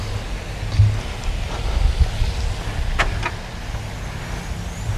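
Low rumble of the camera being carried, with a thump about half a second in and two sharp clicks close together near three seconds in, as the Ferrari F430's rear engine lid is unlatched and raised.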